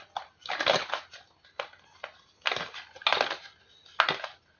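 Cosmetic packaging being handled and set down: a cardboard product box, a plastic lip gloss tube and a sachet giving several short rustles and light knocks.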